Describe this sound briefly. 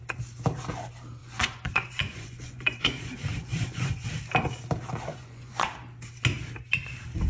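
Wooden rolling pin working roti dough on a granite countertop: irregular knocks and clacks of the pin and hands on the stone, between stretches of rubbing as the dough is rolled and floured.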